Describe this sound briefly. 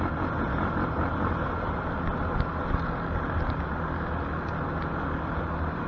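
Quad bike (ATV) engine running steadily as heard from on board while riding, its note shifting with the throttle, over wind and tyre noise.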